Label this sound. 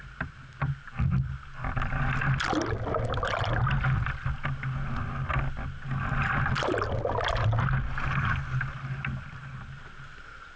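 kayak splashing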